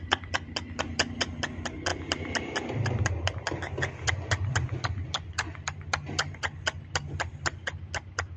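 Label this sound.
ticking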